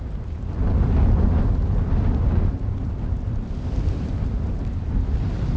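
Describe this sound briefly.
Volcanic eruption.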